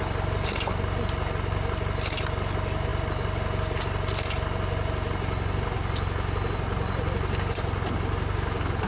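Vehicle engine idling with a steady low hum, with a few brief rustles over it.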